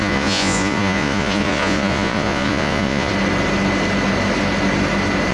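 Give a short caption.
Steady low electrical hum with a faint high steady tone, and a few light clicks from small parts being handled.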